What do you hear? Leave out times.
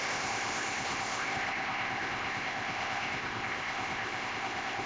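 Engine-driven circular sawmill running steadily with a constant whine as coconut wood is sawn.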